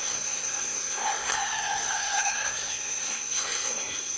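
A rooster crowing faintly, one drawn-out crow held about a second in, with a single sharp click partway through it.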